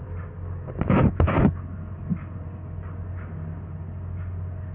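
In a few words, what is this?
hum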